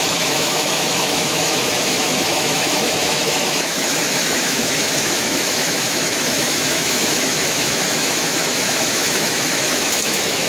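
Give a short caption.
A steady rushing noise.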